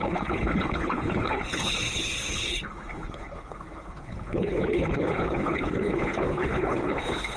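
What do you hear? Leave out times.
Scuba diver breathing through a regulator underwater. Each breath is a short hiss on the inhale.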